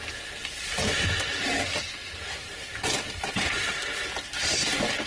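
Irregular crunches and scrapes of loose rock and gravel under hands and feet as a person crawls through a low, timber-lined mine tunnel, about five separate shuffles.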